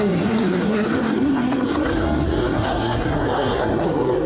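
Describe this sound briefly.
HAL Tejas fighter's jet engine running at high power, first as a steady noise during the take-off run.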